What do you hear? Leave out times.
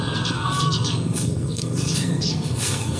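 Birds chirping in the background, with a few light clicks as the new rotary oil seal and bushing are pressed onto the crankshaft, over a steady low hum.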